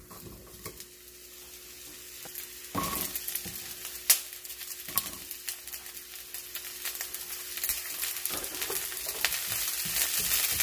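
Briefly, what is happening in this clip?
Food sizzling in a hot frying pan, with a few knocks of a utensil early on over a quieter, building sizzle.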